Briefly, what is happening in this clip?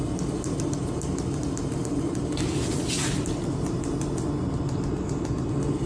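A kitten's claws ticking lightly and irregularly on a hard laminate floor as it walks, over a steady low room hum.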